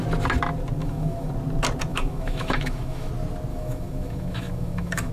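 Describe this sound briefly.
Light, irregular clicks and taps as tweezers and fingers work fuel tubing through a hole in a balsa model plane's fuselage, over a faint steady hum.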